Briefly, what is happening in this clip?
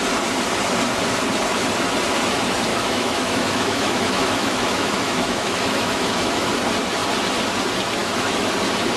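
A mountain waterfall pouring down a rock face.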